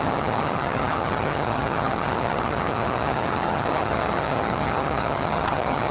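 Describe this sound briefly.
Water pouring over a waterfall: a loud, steady rushing noise.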